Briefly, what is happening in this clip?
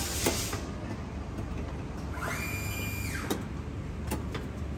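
Automatic transformer soldering machine cycling.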